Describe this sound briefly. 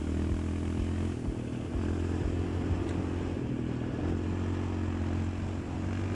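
Yamaha Raptor 700 ATV's single-cylinder four-stroke engine running while riding, its note stepping up and down a few times as the engine speed changes.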